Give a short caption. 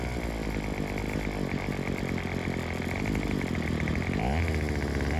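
Craftsman WS210 string trimmer's small two-stroke engine running, its pitch surging up and falling back again and again as the throttle is worked.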